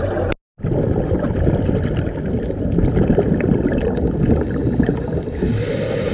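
Underwater sound through an action camera's waterproof housing: a steady, muffled water rumble with fine crackling and the gurgle of scuba exhaust bubbles. The sound drops out completely for a moment just under half a second in.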